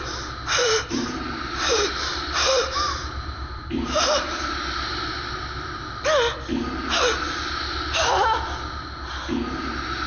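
A woman gasping and crying out in short, strained breaths, each with a brief voiced glide in pitch, about once a second with a few longer gaps. Under them runs a low drone that swells in a slow pulse every few seconds.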